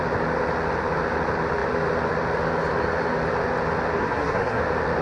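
GE three-speed box fan running on medium speed: a steady rush of air with a constant motor hum underneath.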